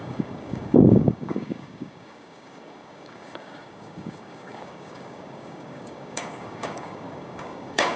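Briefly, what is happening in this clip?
Scattered sharp metallic clicks and ticks of galvanized wire mesh and pliers as hardware cloth is pressed against the armature and wire ties are twisted.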